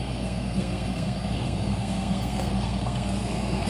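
A steady low hum with a faint even hiss above it; no chime strikes are heard.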